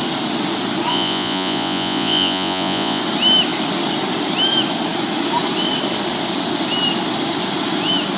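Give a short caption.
Steady outdoor evening ambience of even background noise.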